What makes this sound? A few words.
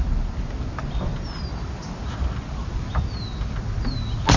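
nail gun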